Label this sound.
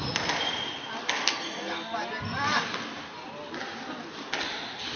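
squash ball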